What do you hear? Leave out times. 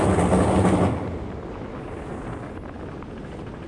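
Jet boat's 632ci big-block Chevy V8 running under throttle, heard from onboard.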